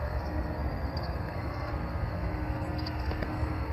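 Outdoor ambience: a steady low rumble of wind on the microphone, with faint short high chirps scattered through it.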